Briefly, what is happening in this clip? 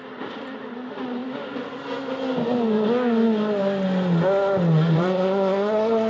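Rally car at full throttle on the stage, growing louder as it approaches.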